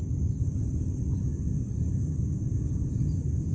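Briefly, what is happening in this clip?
Insects chirring steadily in a high, unbroken trill over a low background rumble.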